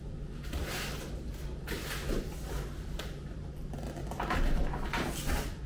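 A large cardboard box holding a portable fridge being handled and set down on a table: scraping and rustling cardboard with several knocks, the loudest a heavy thump about four and a half seconds in, then a lighter knock.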